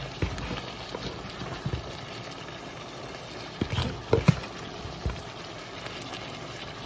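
A spoon scraping seasoning out of a pan and knocking against the metal pans several times, the sharpest knocks a little before four and a half seconds in and again about six and a half seconds in, over the steady sizzle of stew cooking in its pot.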